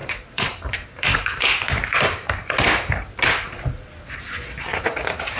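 A book page being flipped rapidly back and forth, giving a run of short, sharp paper flaps about two a second. Softer paper rustling follows as the page is turned over to the next spread.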